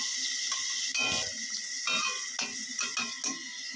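Potato chunks sizzling in hot oil in a steel wok, with a metal spatula repeatedly clicking and scraping against the pan as the fried potatoes are scooped out.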